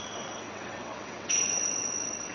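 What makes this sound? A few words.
finger cymbals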